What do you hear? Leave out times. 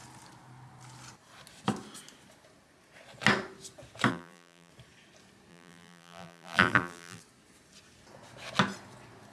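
Kitchen knife cutting king oyster mushrooms on a wooden chopping board.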